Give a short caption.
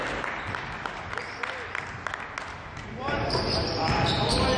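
Basketball bouncing on a hardwood gym floor during play, a string of short, sharp knocks.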